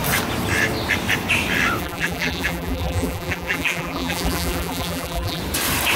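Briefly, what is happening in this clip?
Ducks quacking in a run of short, scattered calls.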